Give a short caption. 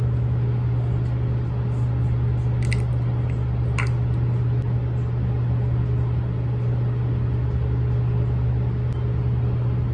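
Steady low mechanical hum.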